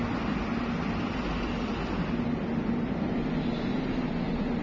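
Steady engine rumble with a constant low hum on a ferry's enclosed vehicle deck.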